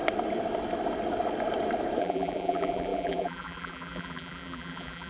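Muffled water noise picked up by an underwater camera at the surface. It drops off abruptly a little over two and a half seconds in to a quieter underwater hush with faint steady tones and a few small ticks.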